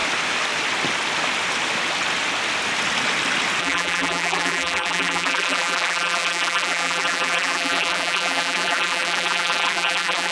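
Running water from a stream, a steady rushing noise. It jumps abruptly louder about five and a half seconds in and cuts off suddenly near the end.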